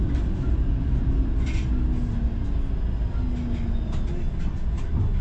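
Streetcar running on its rails, heard from inside the car: a steady low rumble with a few sharp clicks and rattles near the end.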